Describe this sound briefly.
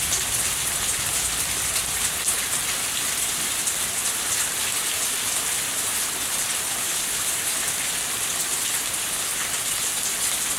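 Steady rain falling off a house.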